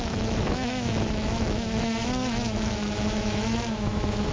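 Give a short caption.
DJI Phantom 2 quadcopter's motors and propellers buzzing steadily while it hovers, the pitch wavering up and down several times as the motor speeds adjust.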